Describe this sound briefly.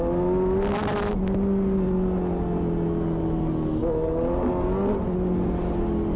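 Kawasaki Z900's inline-four engine and exhaust pulling in third gear.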